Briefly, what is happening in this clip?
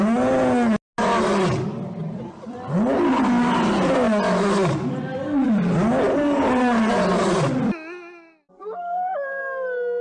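Male lion roaring.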